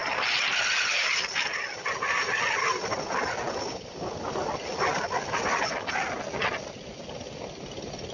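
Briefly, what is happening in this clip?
Sea surf breaking and washing in, with the engines of outrigger fishing boats running as they come in through the waves.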